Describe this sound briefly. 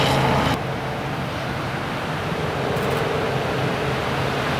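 Steady motor drone with a pitched hum over wind and surf noise.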